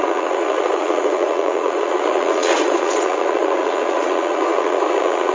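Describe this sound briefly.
Diesel engines of a JCB 3DX backhoe loader and a Mahindra tractor running steadily at idle, with a rattle.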